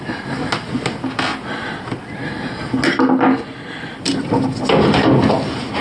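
Hands handling screws and the plastic drain pump of a front-load washer while fitting it in place: a series of light clicks and taps, with sharper knocks about midway and again later on.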